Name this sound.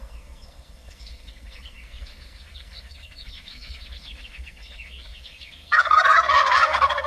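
turkey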